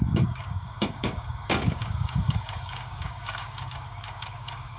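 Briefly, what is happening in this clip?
Irregular sharp taps and knocks from hands working an object on a small tabletop.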